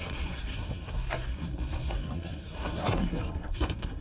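Steady rumble of wind and water around a small fishing boat, with a few short knocks and clicks as a spinning rod and reel are picked up and handled.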